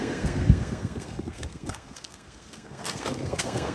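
Wind buffeting the microphone, loudest as a low rumble about half a second in, with a few light clicks and knocks scattered through the rest.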